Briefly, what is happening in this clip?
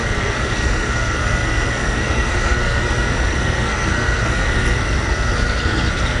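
Small DC water pump motor inside a homemade toy fuel dispenser running steadily while it pumps, a constant hum with a high whine over a low rumble.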